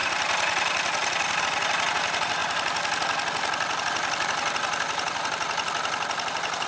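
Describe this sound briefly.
Old Kubota single-cylinder diesel engine on a walk-behind hand tractor, running steadily under load as the tractor's cage wheels level a flooded rice paddy.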